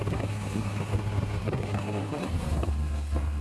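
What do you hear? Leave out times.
Small harbour ferry's engine droning steadily, with water rushing along the hull and wind buffeting the microphone.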